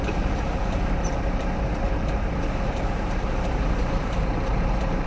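Semi truck's diesel engine and cab noise running at a crawl: a steady low rumble with a faint steady hum over it.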